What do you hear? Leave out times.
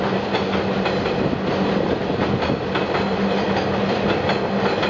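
A train running past at close range: a steady hum.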